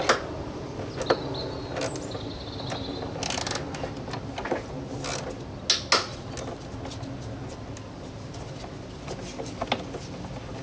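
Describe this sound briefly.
An 8 mm socket wrench loosening a small bolt in a car engine bay: irregular clicks and knocks of the tool against metal and plastic.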